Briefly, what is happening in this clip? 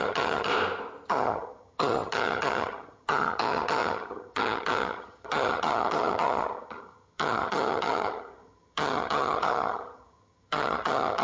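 Wooden carver's mallet striking a carving gouge as it cuts into cherry wood.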